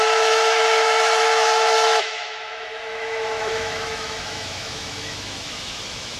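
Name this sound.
steam whistle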